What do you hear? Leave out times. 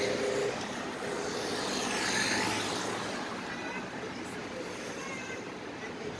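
Night-time street traffic.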